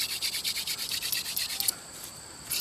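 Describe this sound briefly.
Hand-drill friction fire: a wooden spindle spun back and forth between the palms, grinding into a wooden hearth board with a steady, scratchy rasp.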